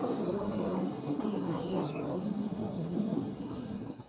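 Loud, steady wind rumble buffeting the microphone as the camera travels along a road.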